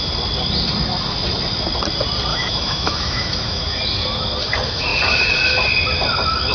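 Steady high-pitched insect chorus, a continuous shrill trill of crickets or cicadas, with a single sharp click about one and a half seconds in and a few thin whistled notes in the second half.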